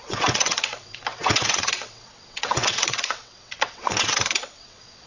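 Kawasaki KDX200 two-stroke single kicked over four times without firing. Each kick is a short burst of rapid mechanical clatter as the engine turns over. It will not start because of a weak spark.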